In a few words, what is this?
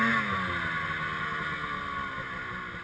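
snowmobile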